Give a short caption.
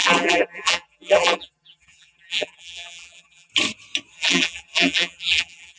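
Brief, scattered snatches of a voice with silent gaps between them; the tractor engine is not running.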